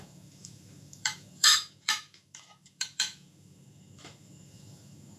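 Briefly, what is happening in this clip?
Metal spoon clinking and scraping against a glass baking dish while spreading béchamel sauce: scattered light taps and knocks.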